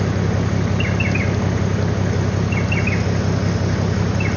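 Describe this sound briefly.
Suzuki Jimny's engine running with a steady low drone as it crawls over a rutted rock track.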